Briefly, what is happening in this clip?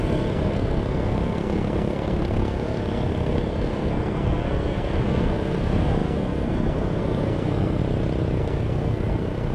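Engine and road noise of a moving vehicle, with a steady low wind rumble on the microphone.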